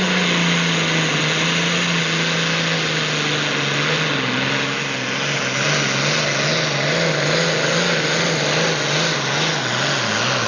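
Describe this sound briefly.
John Deere Pro Stock pulling tractor's turbocharged diesel engine at full throttle, pulling a weight-transfer sled.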